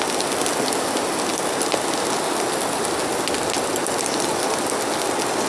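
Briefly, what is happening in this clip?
Wood campfire crackling, with scattered sharp pops over a faint, steady outdoor hiss.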